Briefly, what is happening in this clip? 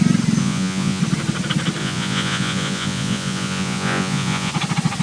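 German shepherd panting fast and evenly with its tongue out, cooling down after play.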